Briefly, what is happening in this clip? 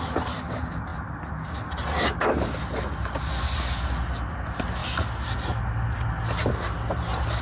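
Colouring book pages being turned by hand: faint paper rustles and small taps.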